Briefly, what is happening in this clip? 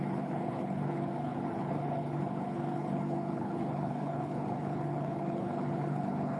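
Tuna fishing vessel's engine and deck machinery running steadily, a loud hum with several steady tones.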